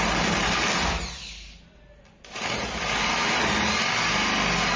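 Electric hand drill with a boring bit cutting a cup hole for a concealed hinge in plywood. It runs loudly, winds down with a falling whine about a second in, stops briefly, then speeds back up after a click and keeps drilling steadily.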